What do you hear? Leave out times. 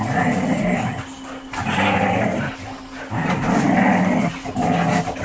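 Dogs growling steadily in play while tugging on a rope.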